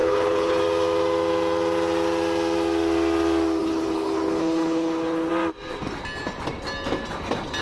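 Steam locomotive Alaska Railroad 152's whistle blowing one long, steady blast of several notes at once, which cuts off about five seconds in. The clatter and rumble of the train pulling away follows.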